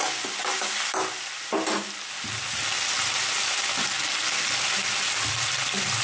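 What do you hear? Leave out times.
Chopped onions frying in hot oil in a metal kadai.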